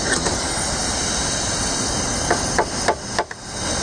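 Hammer blows on a steel drift set against a rust-seized piston in a corroded Chevy 305 small-block, four sharp ringing metal strikes about three a second starting halfway through. A steady hiss runs underneath.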